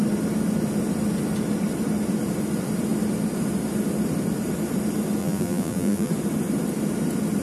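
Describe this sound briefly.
Steady cabin noise inside an Embraer ERJ-145 regional jet on its approach: rushing air and the even hum of its twin rear-mounted Rolls-Royce AE 3007 turbofans.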